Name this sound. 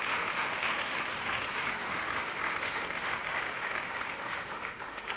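applause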